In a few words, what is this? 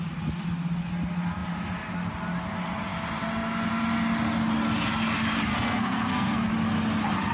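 race car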